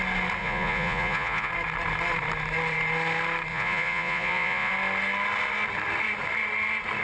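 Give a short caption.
BMW 2002 race car's four-cylinder engine heard from inside the cabin, running at full throttle, its pitch climbing steadily and dropping back at each gear change.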